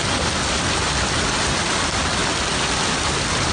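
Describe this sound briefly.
Typhoon rain falling steadily: a dense, even hiss with scattered sharper ticks of drops striking nearby surfaces.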